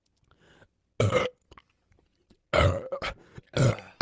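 Belching after chugging a can of beer: a short burp about a second in, then a longer run of burps near the end.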